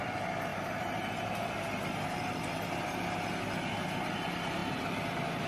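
Remote-control toy excavator running, a steady engine-like hum with a faint held tone.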